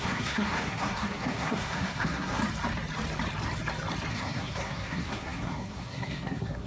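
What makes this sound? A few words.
liquid pouring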